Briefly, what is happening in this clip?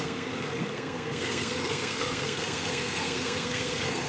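Bathtub tap running steadily into the tub while water is poured from a plastic bowl over a small dog. The hiss of the water dulls briefly several times.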